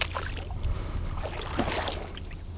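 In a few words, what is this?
water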